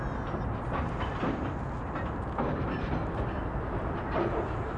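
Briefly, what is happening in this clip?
Freight train rolling past with a steady rumble of wheels on rail and scattered clicks.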